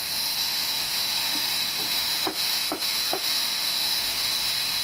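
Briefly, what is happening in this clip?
Vertical band saw ripping a wooden log slab lengthwise: a steady high hiss of the blade cutting through the wood.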